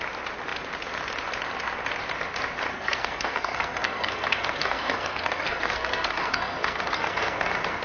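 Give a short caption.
Audience applauding.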